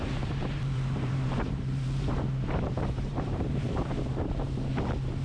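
Outboard motor running steadily at speed on a small open boat crossing choppy sea, with the hull slapping through waves and wind buffeting the microphone.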